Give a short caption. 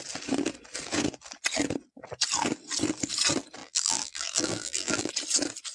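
Slushy crushed ice being chewed close to a lapel microphone: rapid, irregular crunching with short pauses between mouthfuls.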